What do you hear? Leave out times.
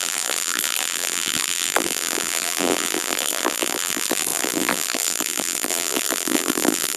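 A shovel digging into soil, with frequent irregular sharp knocks and scrapes of the blade.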